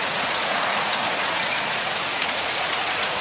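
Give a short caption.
A steady soft hiss with a few faint ticks through it.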